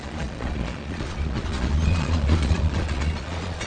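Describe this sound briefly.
Freight cars of a passing train rolling by with a steady low rumble and repeated clicks of wheels over rail joints.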